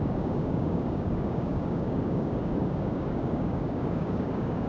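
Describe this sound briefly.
Pacific surf breaking offshore and washing up a sandy beach.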